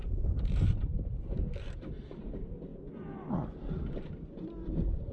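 Socket ratchet wrench clicking in three short runs as a brake caliper bolt is wound in, followed by quieter metal tool handling.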